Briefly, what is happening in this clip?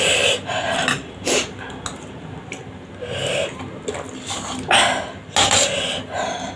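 Close-up eating sounds of spicy instant noodles, with slurping and breathy mouth noises, and sharp clinks of a metal fork and spoon against a stainless steel plate.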